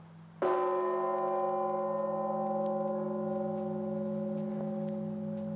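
A large 7,150 kg church bell is struck once, about half a second in. Its many overtones ring on and slowly fade over a deep, pulsing hum left from the previous strike.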